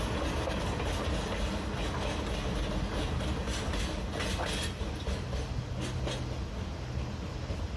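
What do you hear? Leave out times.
Freight train of Woki 100 limestone hopper wagons rolling past, with wheels clacking rhythmically over the rail joints.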